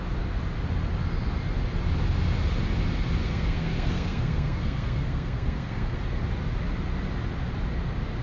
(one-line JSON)
{"title": "中興公園, Xinyi Dist., Taipei City - Thunder sound", "date": "2015-07-23 13:26:00", "description": "in the Park, Thunder sound", "latitude": "25.03", "longitude": "121.56", "altitude": "17", "timezone": "Asia/Taipei"}